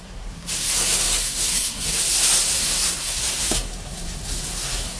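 Rustling of the thin white wrapping inside a cardboard gift box as a hand pushes through it, starting just under a second in and going on in uneven swells.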